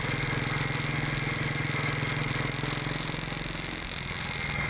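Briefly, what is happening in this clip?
Motorcycle engine running steadily while under way, with a steady hiss of wind and tyre noise over it.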